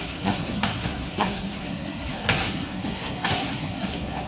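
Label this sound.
passenger train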